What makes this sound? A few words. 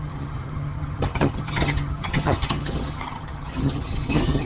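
hand tools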